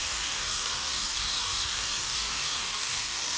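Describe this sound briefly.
A standing steam locomotive hissing out steam in a loud, steady hiss.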